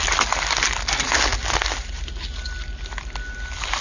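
Footsteps rustling and crunching through dry forest undergrowth in short irregular crackles, busier in the first half and thinning out after about two seconds.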